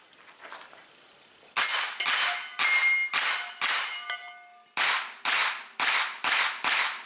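Pistol caliber carbine firing a stage string. There are five shots about half a second apart, with steel targets ringing after the hits, then a short pause and a faster run of about seven shots.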